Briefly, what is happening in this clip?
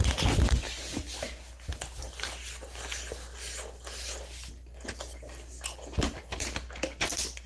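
Eating sounds: a person chewing food.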